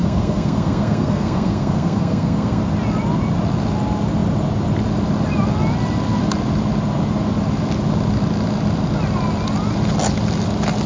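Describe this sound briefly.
A ship's diesel engine running steadily, a low even drone with no change in speed.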